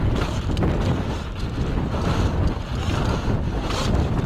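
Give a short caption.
Heavy wind rumble on an action camera's microphone as a downhill mountain bike runs fast down a dirt trail, with tyre noise from the dirt and a few short rattling knocks from the bike over bumps.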